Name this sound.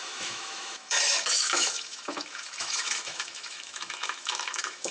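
cookware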